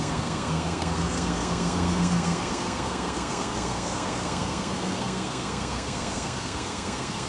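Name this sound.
songbird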